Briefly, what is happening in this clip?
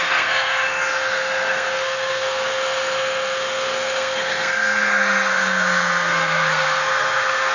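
A home-built CNC router spindle milling foam, giving a steady high whine over the rush of a shop vacuum drawing through the dust hose at the cutter.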